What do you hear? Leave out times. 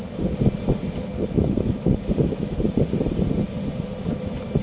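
Wind buffeting the microphone in uneven gusts, with a faint steady hum underneath.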